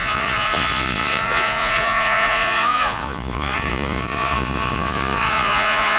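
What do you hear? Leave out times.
Radio-controlled gas hydroplane's two-stroke engine running at high revs as the boat speeds over the water, its pitch wavering up and down with throttle and passes.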